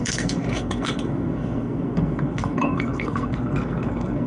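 Soju poured from a glass bottle into a small glass: a few sharp glassy clinks about half a second and half a second in, then faint trickling and dripping.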